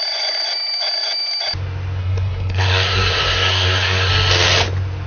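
Small electric screwdriver driving the motor-mount screws into the drone frame. It runs in two spells; the second is louder, winding up and running about two seconds before stopping.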